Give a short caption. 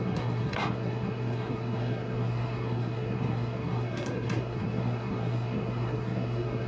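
Steady hum of a rolled-ice-cream cold plate's refrigeration unit. Now and then the steel spatulas give a sharp tap against the metal plate as the ice-cream bar is chopped, three of them louder than the rest.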